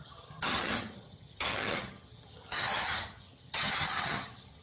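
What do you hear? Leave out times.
Hammer striking a wood chisel, cutting a shallow mortise into a wooden door jamb.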